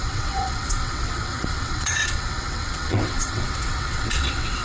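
A spoon scraping ghee out of a glass bowl into a small steel kadai on a gas burner, with a few light clinks about two, three and four seconds in, over a low steady hiss.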